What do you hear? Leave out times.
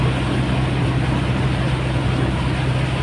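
A steady low engine hum running without change.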